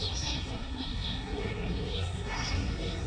Schinkestr., Neukölln, Berlin - playground, sunday afternoon
playground between Schinkestr. and Maybachufer, within a quite typical berlin backyard (Hinterhof) landscape, warm spring sunday afternoon.
(tech: SD702 Audio technica BP4025)